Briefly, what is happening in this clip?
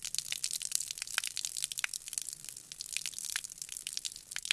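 Fuel spilling from a car's filler onto the pavement while a pump nozzle is in it, splashing as a dense, irregular crackle.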